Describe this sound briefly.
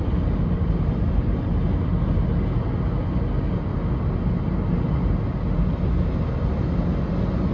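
Steady road noise of a car travelling at highway speed: a low rumble of tyres and engine.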